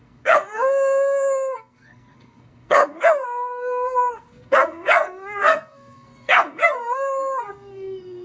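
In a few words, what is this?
dog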